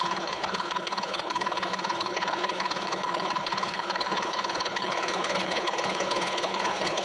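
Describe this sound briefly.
Cincinnati horizontal milling machine taking a face-mill cut across the back of a straight edge casting: a rapid, steady rattle of the cutter teeth biting the metal over the machine's hum.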